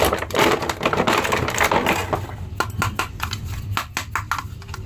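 Clear plastic wrapping crinkling loudly as hands rummage through a pile of hard plastic action figures, then a run of separate light clicks and taps as the plastic figures are handled.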